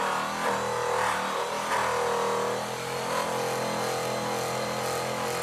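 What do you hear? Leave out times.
Electric rotary polisher buffing an aluminum truck rim.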